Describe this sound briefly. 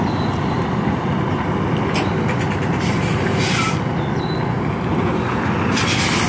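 Semi truck's diesel engine running steadily at low speed while backing a trailer, with several short hisses of air from its air brakes.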